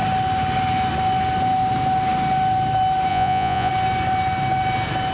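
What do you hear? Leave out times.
Railroad level-crossing warning alarm sounding one unbroken steady tone, over the low running of motorcycle and traffic engines waiting at the crossing.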